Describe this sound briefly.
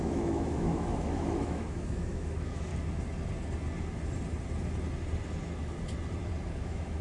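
A propeller airplane's engine drones steadily, heard from inside the cabin as it taxis.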